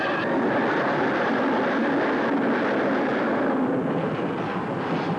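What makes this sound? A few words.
roller coaster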